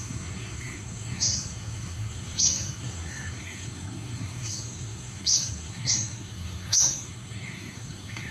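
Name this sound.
bird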